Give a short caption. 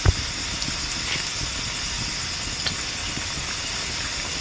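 Gaja dough pieces deep-frying in hot oil in a black iron kadai: a faint, steady sizzle with a few sharp pops scattered through it.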